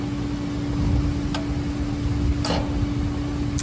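Steady hum of the pool heater equipment running during an ignition attempt, with a couple of faint ticks, one about one and a half seconds in and one near the end.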